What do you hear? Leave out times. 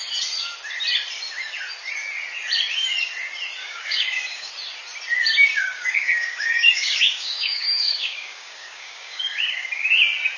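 Small birds chirping and trilling, many short overlapping calls that keep going, over a faint steady background hiss.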